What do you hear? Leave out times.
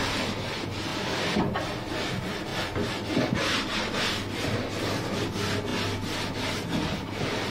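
Wooden cabin woodwork being scrubbed by hand with an abrasive pad to clean it before varnishing: fast, scratchy back-and-forth rubbing strokes.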